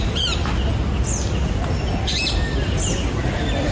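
Birds calling with short, high, falling chirps several times, over a steady low rumble.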